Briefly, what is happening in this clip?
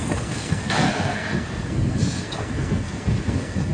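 Steam locomotive being turned slowly on a hand-pushed turntable: a steady low rumble with scattered knocks from the moving turntable and wheels. The engine hisses steam in bursts.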